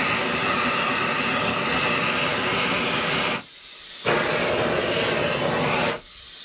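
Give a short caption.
Propane torch burners running with a steady hiss as they heat a copper locomotive firebox and fire tubes for silver soldering.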